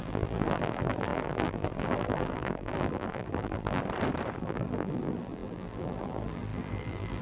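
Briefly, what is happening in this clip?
Motorbike engine running steadily on the move.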